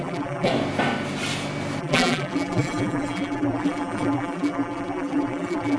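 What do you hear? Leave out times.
Steel welding-cart frame and a gas cylinder knocking and clanking as they are handled and set down: a few sharp metal knocks.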